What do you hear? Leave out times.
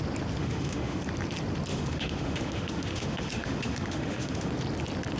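Calico cat eating wet food from a plastic tray, a rapid irregular run of small wet smacks and clicks as it chews and laps, over a steady low background rumble.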